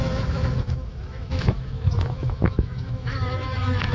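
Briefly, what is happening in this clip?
Honey bees buzzing around a hive entrance, a steady hum, with a few faint ticks and knocks scattered through it.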